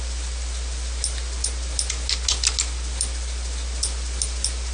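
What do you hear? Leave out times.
Computer mouse and keyboard clicks.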